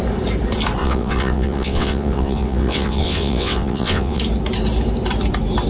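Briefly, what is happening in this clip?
Spatula scraping thick oat batter out of a glass mixing bowl into a baking pan: faint soft scrapes and sticky squelches.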